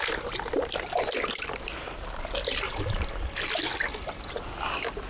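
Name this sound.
wading water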